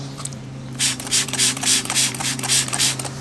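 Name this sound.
spray bottle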